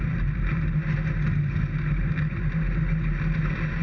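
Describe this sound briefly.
Dirt-track race car engine running at speed, heard loud from a camera mounted inside the car. The drone holds a fairly steady pitch with only small changes throughout, with no sharp revving.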